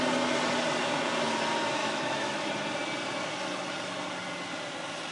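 Vehicle engine running: a steady drone with a low hum that sags slightly in pitch as it slowly fades.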